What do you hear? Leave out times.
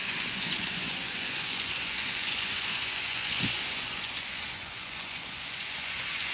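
KATO N-gauge JR 211 series electric train model running around curved track, its wheels and motor making a steady, hissing whirr.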